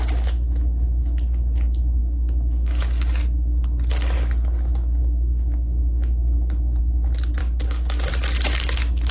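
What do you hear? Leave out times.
Clear plastic bags of Lego pieces crinkling and rustling as they are handled.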